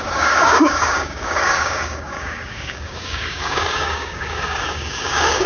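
Water from a garden hose pouring and splashing onto a man's head and face as he flushes pepper spray from his eyes, a steady hiss. A brief vocal sound comes about half a second in.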